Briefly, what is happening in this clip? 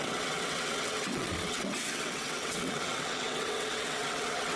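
Sheet-metal stamping press running a progressive deep-drawing die.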